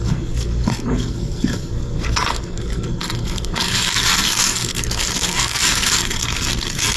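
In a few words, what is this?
plastic bag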